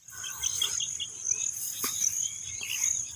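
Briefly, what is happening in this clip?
Insects trilling in a steady, high, continuous tone over the open field, with scattered faint chirps and a few light clicks.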